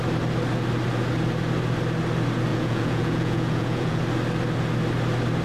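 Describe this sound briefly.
Dometic Brisk II RV air conditioner running, with its condenser fan and compressor giving a steady loud hum; the compressor has a Supco SPP6 hard start capacitor fitted and is being restarted repeatedly.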